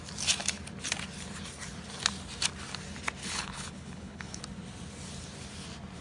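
Paper pages of a handmade journal being handled and turned by hand: scattered soft rustles and light clicks, thinning out over the last few seconds, over a low steady hum.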